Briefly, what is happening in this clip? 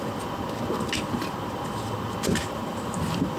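A kitten's paws and claws tapping and scrabbling on corrugated cardboard scratching pads and the floor. Irregular light knocks and scratches, a few of them sharper, over a steady faint hiss.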